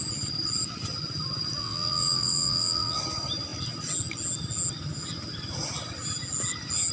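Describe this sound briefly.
Insects singing in the field.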